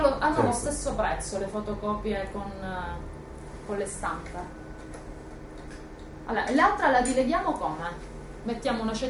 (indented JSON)
{
  "title": "In copisteria, h 10,30 25/01/2010",
  "description": "Copisteria, (romanlux) (edirol r-09hr)",
  "latitude": "38.11",
  "longitude": "13.36",
  "altitude": "27",
  "timezone": "Europe/Berlin"
}